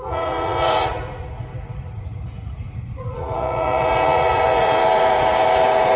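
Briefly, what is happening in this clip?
Diesel freight locomotive sounding its air horn for a grade crossing.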